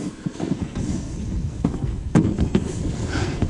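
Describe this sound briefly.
Wind buffeting the microphone in an uneven low rumble, with a few knocks on the boat's deck.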